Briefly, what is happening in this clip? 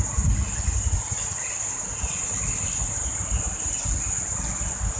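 Steady, high-pitched insect chorus from the riverside vegetation, over a faint low rumble.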